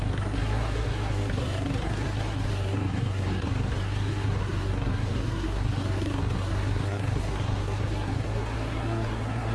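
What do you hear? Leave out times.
ATV engine idling.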